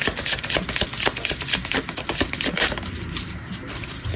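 A deck of tarot cards being shuffled by hand: a quick run of light card clicks, with one louder snap a little before three seconds in.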